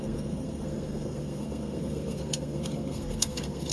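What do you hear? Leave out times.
Scattered metallic clicks and taps of a wrench on the mounting bolts of a new starter motor being fitted to a dump truck, over a steady low hum.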